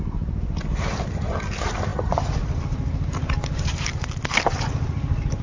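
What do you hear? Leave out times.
Dried palm-leaf strips being pulled apart and handled, giving irregular dry crackles and scrapes.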